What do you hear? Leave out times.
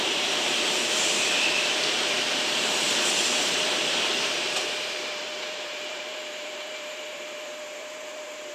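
JNR 117 series electric train standing at the platform with a steady hum from its equipment.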